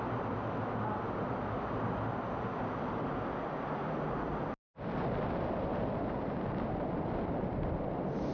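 Waterfall cascading onto rock and into a pool: a steady, loud rush of falling water. The sound cuts out for a moment about four and a half seconds in, then the rush resumes.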